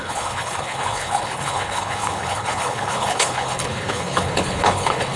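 Plastic spoon stirring flour into jaggery syrup in a plastic bowl, with scattered sharp clicks as the spoon knocks against the bowl, several in quick succession in the second half.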